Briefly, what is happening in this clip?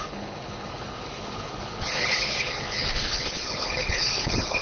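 A few light clicks.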